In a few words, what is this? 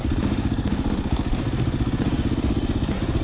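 motorcycle engine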